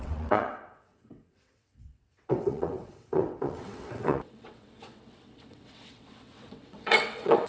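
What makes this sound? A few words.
kitchen knife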